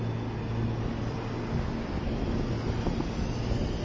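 Electric suburban train moving off from a platform: a steady low hum from the train, with a faint rising electric-motor whine as it gathers speed.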